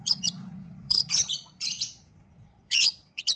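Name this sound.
shrike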